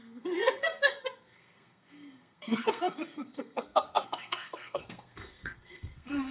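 Two people laughing hard. The laughter comes in bursts of rapid pulses, loudest from about two and a half seconds in.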